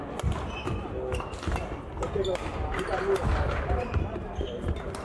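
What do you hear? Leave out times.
Badminton rally: sharp cracks of rackets hitting the shuttlecock, many and irregular, from this court and neighbouring ones, with footsteps thudding on the court floor, over a steady background of voices in the hall.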